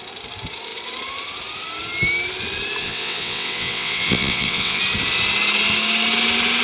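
Electric radio-controlled model helicopter (Henseleit TDR with a Kontronik Pyro 700 motor) spooling up on the ground: the motor and gear whine climbs steadily in pitch and grows louder as the rotor blades come up to speed after the throttle hold is released. A few dull thumps sound along the way.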